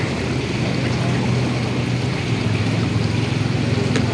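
Steady background noise with a faint low hum, even throughout.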